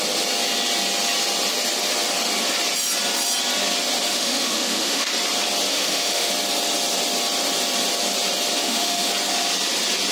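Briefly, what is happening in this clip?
Woodworking machinery running continuously on a wooden-handle production line, a steady mechanical din with several held pitches over a rushing noise.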